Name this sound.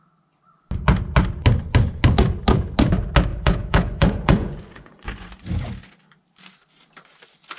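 hammering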